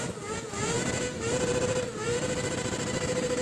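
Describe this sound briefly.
Sport motorcycle engine revved hard during a stationary burnout with the rear tyre spinning.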